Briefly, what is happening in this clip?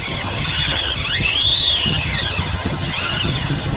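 Shimano Stella SW spinning reel's drag whining as a hooked fish pulls line off against it, in several rising-and-falling surges.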